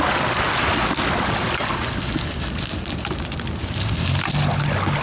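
Wet cast net being handled by hand: a steady rustling hiss with a few scattered sharp clicks, and a faint low hum coming in near the end.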